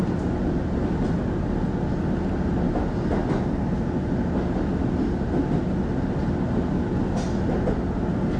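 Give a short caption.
Inside a KiHa E130 diesel railcar running along at a steady speed: a continuous low rumble of engine and wheels on rail.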